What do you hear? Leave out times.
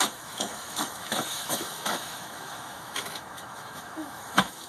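Scattered light knocks and clicks.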